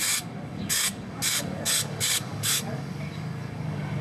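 Compressed air venting from a pneumatic tractor-tyre press (HTP 1628) in six short, sharp hisses about half a second apart, as its air valve is worked to drive the ram against the tyre bead. The hisses stop about three seconds in, leaving a steady low hum.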